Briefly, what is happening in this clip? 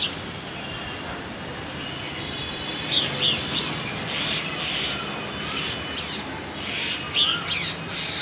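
Birds calling from the trees, crows cawing among them.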